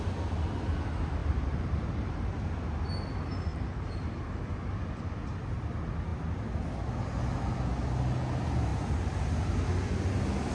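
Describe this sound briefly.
Road traffic on a city street: a double-decker bus and cars driving past, with a steady low engine rumble under tyre noise.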